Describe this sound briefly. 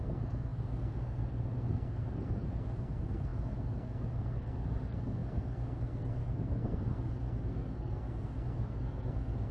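Chao Phraya Express river boat's diesel engine running steadily at cruising speed, a constant low drone, with the wash of water churning along the hull and wake.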